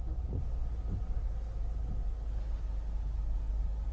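Steady low rumble of a car's engine and tyres heard from inside the cabin as it creeps along a snow-covered road, with a few faint soft knocks.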